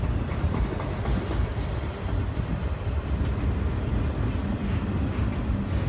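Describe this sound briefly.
Autorack freight cars rolling past, a steady rumble of steel wheels on rail with a few sharper clicks over the rail joints.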